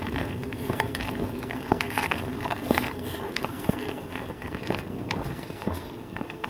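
Footsteps on a concrete sidewalk during a dog walk, with irregular small clicks and rustles from the handheld phone, over a faint steady hum.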